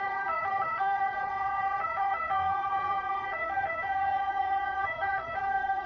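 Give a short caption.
Several fire-engine sirens sounding at once. One holds steady notes that step between pitches.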